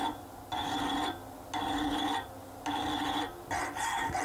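Hand file rasping against a steel bolt blank spinning on a wood lathe, in about five strokes, each roughly half a second long. The turner is breaking, or chamfering, the edge of the metal bolt.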